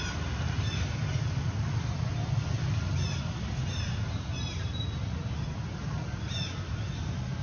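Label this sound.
bird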